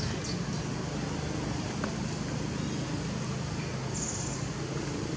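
Steady outdoor background noise with a low hum and no distinct events.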